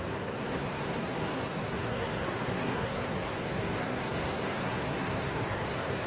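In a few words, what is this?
floodwater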